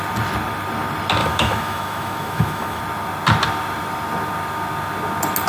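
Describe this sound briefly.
Computer mouse and keyboard clicks, irregular, now single, now in quick runs of two to four, over a steady background hum.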